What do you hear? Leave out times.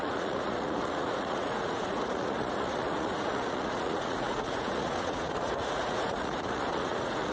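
Steady rush of wind buffeting the microphone along with road noise from a moving vehicle, an even roar with no distinct engine note.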